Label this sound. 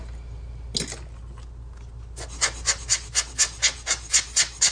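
air blower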